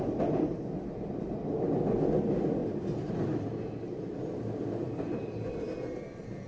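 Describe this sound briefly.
Inside-the-car running noise of a JR West 323 series electric train slowing for a station stop: a steady rumble of wheels on rail that gradually fades.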